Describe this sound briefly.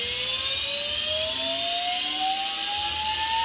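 Alfred Jäger high-speed electric motor spindle on its first startup.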